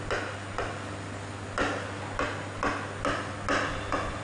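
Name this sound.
marker pen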